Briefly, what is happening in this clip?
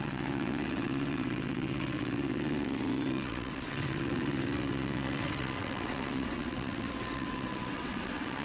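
Scrambler motorcycle engine pulling through the gears in city riding.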